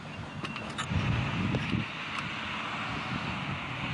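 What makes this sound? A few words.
outdoor ambience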